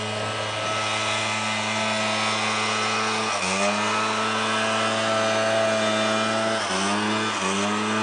Soundscapes > Other
Stihl gas powered blower
Crew from Malamute Tree Services uses gas-powered backpack blower to clean wood debris from sidewalk and street in Riverdale neighbourhood of Whitehorse, Yukon. Recorded on handheld Zoom H2n in stereo on August 26, 2025.
city, gas-powered-blower, whitehorse, yukon, stihl, engine, noise, blower, leaf-blower, riverdale, field-recording, tree-pruning